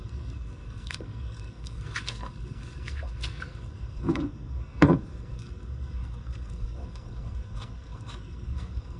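Fillet knife slicing and scraping along an alligator gar's ribs, in scattered small scrapes and clicks, with a sharp knock about four and a half seconds in, over a steady low hum.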